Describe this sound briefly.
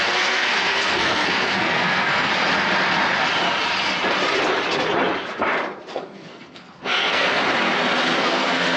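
Handheld power tool cutting through a ribbed metal roofing panel.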